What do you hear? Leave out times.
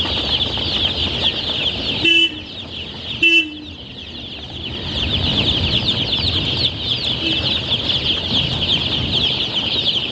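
A crowd of young chicks peeping nonstop in a dense, high chorus.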